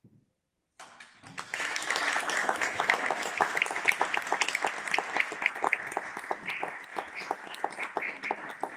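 A moment of near silence, then an audience bursts into applause about half a second in, with many individual claps audible. The applause thins a little near the end.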